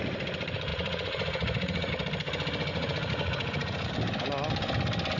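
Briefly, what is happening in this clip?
Outboard motors of small fishing boats running steadily under way.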